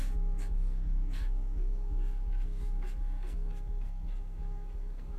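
Low, dark ambient drone from a film soundtrack, with faint steady higher tones and scattered sharp clicks above it, slowly fading toward the end.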